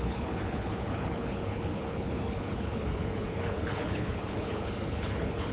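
Airliner jet engines running, a steady low rumble with a steady hum held through it.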